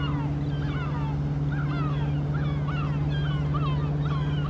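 A flock of birds calling, many short rising and falling calls overlapping several times a second, over a steady low hum.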